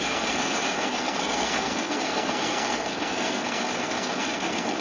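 Home-built motorised rail trolley running along the track, a steady rough grinding rattle of its wheels on the rails. The noise drops near the end as it slows.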